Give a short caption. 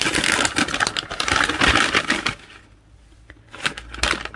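Paper packet crinkling and rustling as it is opened and handled.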